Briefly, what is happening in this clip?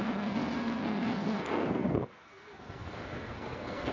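Wind rushing over the microphone of a camera riding a zip line.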